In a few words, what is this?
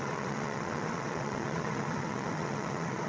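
aircraft engine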